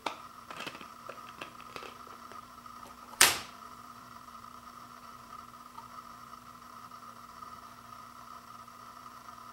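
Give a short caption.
Blu-ray disc being handled in its plastic case: a few light clicks and ticks.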